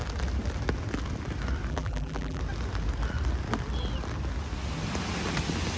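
Steady rain falling on the lake surface and the shore, with scattered sharp drop ticks close by and a low rumble underneath.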